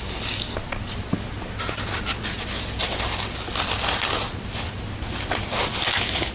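Green floral foam crushed and crumbled between the fingers: faint, crisp crackling and crunching, with sharper cracks about two seconds in, around four seconds and again near the end.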